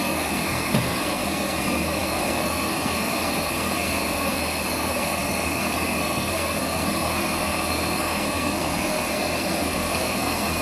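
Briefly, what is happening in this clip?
Countertop blender running steadily, puréeing fresh corn kernels into a batter.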